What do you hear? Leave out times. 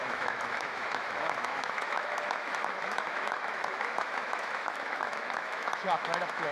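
An audience applauding steadily.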